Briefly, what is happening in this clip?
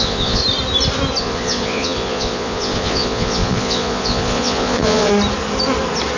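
Honeybee colony humming steadily from an open hive.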